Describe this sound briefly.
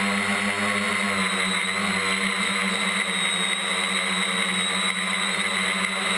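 Quadcopter's electric motors and propellers droning steadily, close up from a camera mounted on the craft. The pitch wavers slightly now and then as the motors change speed.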